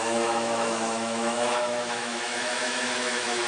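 Electric orbital sander running on a thin wooden guitar top, a steady motor whine whose pitch wavers slightly as the sander is pressed and moved over the board.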